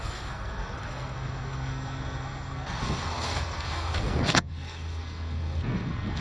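Small boat's outboard motor running with a steady low hum, broken by a few sharp knocks around the middle and near the end.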